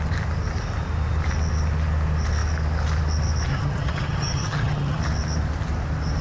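A cricket chirping in short bursts of two or three high pulses, about once a second, over a steady low rumble and faint footsteps on a dirt path.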